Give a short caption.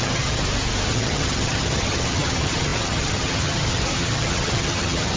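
Steady, even hiss like static, with a faint low hum beneath it; it starts and cuts off abruptly.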